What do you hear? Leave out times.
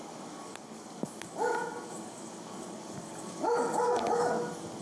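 Small dog barking.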